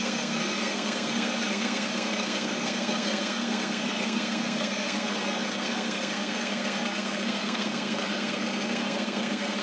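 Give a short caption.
Metal lathe running steadily, its spindle turning a large round collet-chuck blank: an even motor and gearbox hum with a faint high whine.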